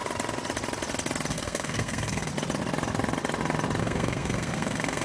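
Paramotor engine running steadily, a fast even stream of firing pulses with a constant hum.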